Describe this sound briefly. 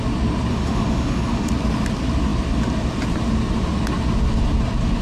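A few light clicks from small plastic parts and zip ties being handled over a steady background hiss.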